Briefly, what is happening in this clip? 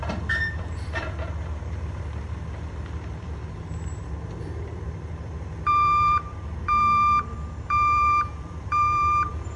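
Roll-off dumpster truck's engine running.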